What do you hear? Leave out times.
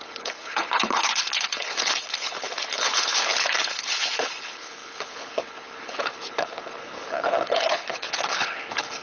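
Clear plastic shrink-wrap being worked off a cardboard trading-card box.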